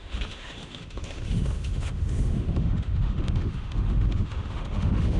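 Breath blown onto a small, struggling kindling fire, heard as a low rumbling rush of air on the microphone from about one and a half seconds in, after a few light knocks of wood being handled.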